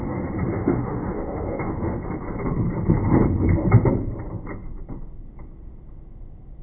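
WPL D12 RC pickup truck's small electric motor and plastic gearbox running as it drives in, a rough whirring with gear clatter and clicks that peak about three and a half seconds in, then fading to quiet as the truck stops.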